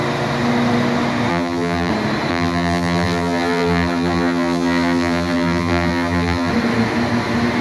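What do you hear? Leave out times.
Transport for Wales Class 197 diesel multiple unit pulling out of the platform: its underfloor diesel engines run up under power, the engine note rising in steps as it accelerates past and away.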